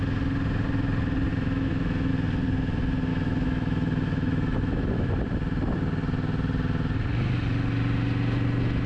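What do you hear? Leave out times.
Motorcycle engine running at road speed, heard from the rider's seat over steady road and wind rush.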